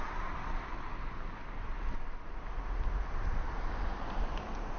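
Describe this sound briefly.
Wind rumbling steadily on the microphone of a moving bicycle's camera.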